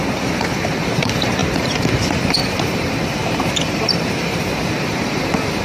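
Basketball play on a hard outdoor court: scattered sharp knocks of the ball bouncing and short high squeaks of sneakers over a steady background hiss, the loudest knock about a second in.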